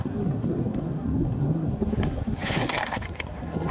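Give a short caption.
Footsteps and the rustle of clothing and twigs as someone pushes through dry undergrowth, over a steady low rumble of wind and handling on a body-worn camera microphone.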